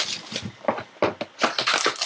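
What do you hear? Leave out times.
Trading card packs being handled and opened on a desk: an irregular run of crinkling and rustling from plastic wrappers and cards, with small clicks and knocks.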